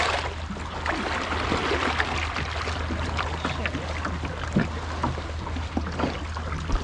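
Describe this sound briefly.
Kayak paddling on calm sea water.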